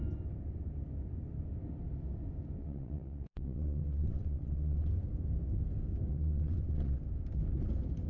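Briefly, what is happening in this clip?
Steady low rumble of road and engine noise inside a moving road vehicle, with scattered small knocks and rattles.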